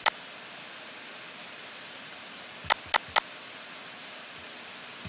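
Computer mouse button clicking: a quick run of five sharp clicks, then three more about three seconds later, over near silence.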